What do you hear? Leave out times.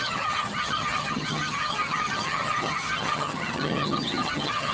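Water churning and splashing as a dense catch of large fish thrashes in a purse seine net drawn against the boat's side, over a continuous chorus of many short high chirps.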